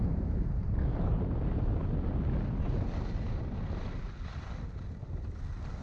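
Wind buffeting a GoPro Hero 5 Black's microphone as a skier runs downhill, a steady low rumble with skis hissing over the snow. The wind noise eases a little about four seconds in as the skier slows down.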